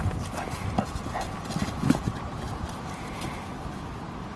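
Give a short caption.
Two Labrador retrievers, one black and one yellow, wrestling over a rubber ball, with play growls and the scuffle of paws on dry leaves and grass.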